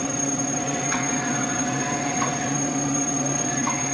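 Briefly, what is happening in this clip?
Haas OM-2A CNC vertical mill running: a steady machine hum with several constant whining tones.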